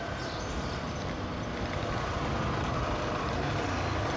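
Motorcycle riding at low speed: the engine runs under a steady rush of road and wind noise, growing a little louder about two seconds in.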